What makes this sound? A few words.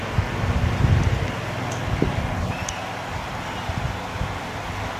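background noise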